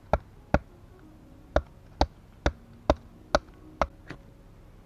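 A knife striking a thin stick of wood in a run of eight sharp knocks, roughly two a second, each with a short ring, with a brief pause after the first two.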